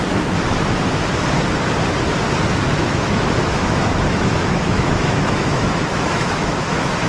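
Steady rushing of river water, with a low wind rumble on the microphone.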